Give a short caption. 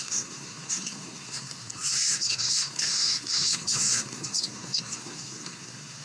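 Finches feeding at a tray of sunflower seeds: rapid clicking and crunching of pecked and cracked seeds.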